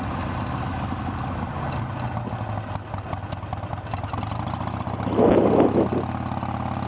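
Harley-Davidson Sportster's air-cooled V-twin engine running steadily on a slow ride, with a brief rush of noise about five and a half seconds in.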